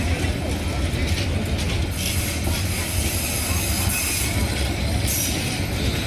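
Passenger coaches of an Indonesian-built PT INKA rake rolling past close by: a steady rumble of wheels on the rails, with a few bursts of hiss and faint wheel squeals.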